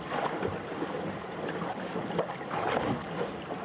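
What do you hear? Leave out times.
Water rushing and splashing along a sailboat's hull under way, heard from inside the cabin, with irregular sharper slaps of waves against the hull.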